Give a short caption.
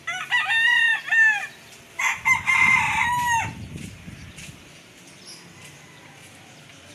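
Rooster crowing.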